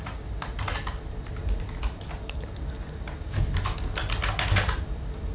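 Computer keyboard typing, quiet, in short scattered bursts of keystrokes as code is edited.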